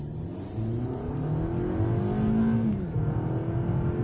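The 2021 Lexus ES250 AWD's 2.5-litre four-cylinder engine, heard from inside the cabin, revving up as the car accelerates. It rises in pitch, drops once near the middle as the automatic shifts up, then climbs again, growing louder throughout. The car gains speed sluggishly: it can't get out of its own way.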